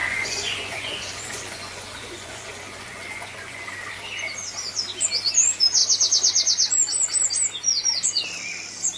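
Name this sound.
bird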